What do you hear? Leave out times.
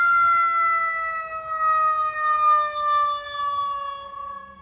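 Federal Q mechanical siren on a responding fire engine, wailing steadily.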